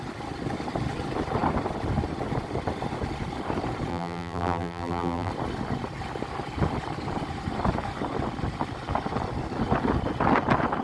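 Small motorcycle engine running as the bike rides along a dirt road, with wind noise on the microphone and a few louder swells.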